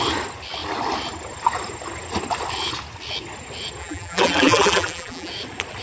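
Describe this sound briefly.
Shallow stream water splashing and sloshing as a person wades through it around a car's wheel.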